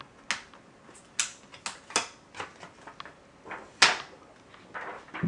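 Irregular light clicks and taps, about ten of them, from hands handling a thin aluminium laptop on a desk, with the loudest knock about three and a half seconds in and some soft rustling near the end.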